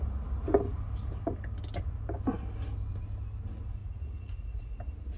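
Hands fitting a brass push-to-connect cap onto a cut plastic water line: small clicks and knocks about a half, one and a half and two and a half seconds in, with rubbing of the tubing, over a low steady hum.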